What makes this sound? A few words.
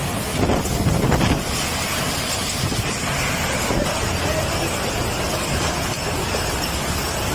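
rain and wind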